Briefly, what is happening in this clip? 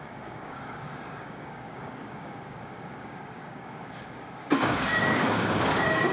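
Kintetsu Ikoma Line electric train braking into a station: its traction motor whine, several tones together, falls steadily in pitch as it slows and fades out.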